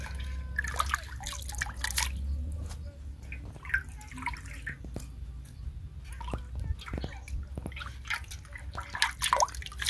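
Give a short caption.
Hands swishing leafy greens in an aluminium basin of water and lifting wet handfuls out, with irregular splashing and water dripping back into the basin.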